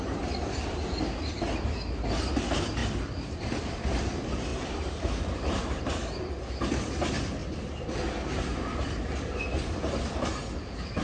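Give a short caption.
Freight train of tank wagons rolling past close by: a steady rumble of steel wheels on the rails with repeated clickety-clack over the rail joints.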